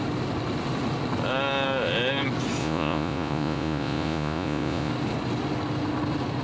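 Steady in-cabin road noise of a car driving at highway speed: a continuous low drone from the engine and tyres, with a steady hum. A brief voice sound comes about a second in.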